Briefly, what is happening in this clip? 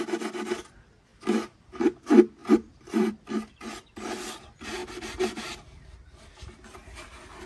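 Hand-sanding the bare wooden body of a viola with fine sandpaper as it is readied for the ground.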